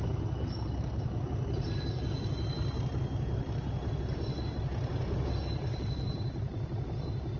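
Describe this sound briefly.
Class 37 diesel-electric locomotive's English Electric V12 engine running under power as it hauls the train, a steady deep throb with the rumble of the coach wheels on the track.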